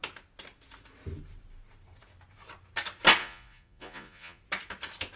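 A deck of Golden Universal Tarot cards being shuffled by hand: an uneven run of quick card clicks and slaps, with one louder snap about halfway through and a quicker flurry near the end.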